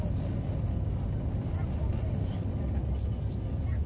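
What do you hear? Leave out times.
Jet airliner engines heard from inside the passenger cabin during the takeoff roll.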